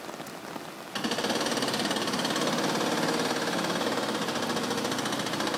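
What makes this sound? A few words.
excavator engine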